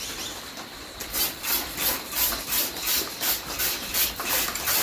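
Aerosol spray-paint can being shaken by hand in an even rhythm of about three strokes a second, starting about a second in.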